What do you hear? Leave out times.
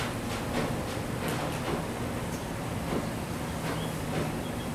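A projected film's soundtrack playing into the room: a steady rumbling, clattering noise full of short clicks.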